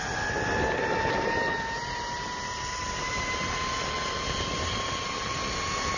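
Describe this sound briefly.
Zip line trolley's pulley wheels running along the steel cable: a whine that climbs in pitch as the rider picks up speed, holds steady.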